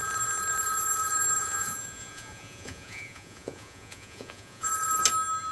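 Wall payphone ringing: a first ring lasting about two and a half seconds, then a second ring starting about four and a half seconds in.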